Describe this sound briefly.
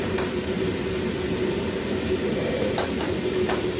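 Stir-frying in a wok on a commercial wok range: food sizzling over a steady roar and hum.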